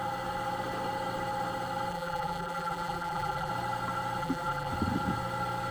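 Car alternator converted to run as a motor, running with a steady electrical whine of several held tones over a low hum. A few faint low knocks come about four and a half seconds in.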